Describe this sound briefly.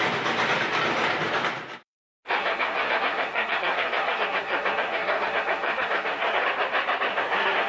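Steam locomotives working hard with a passenger train.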